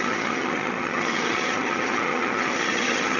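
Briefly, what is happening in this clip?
Wood lathe running with a steady motor hum while a hand-held turning tool scrapes along the spinning wooden cot leg, the cutting noise coming and going as the tool moves.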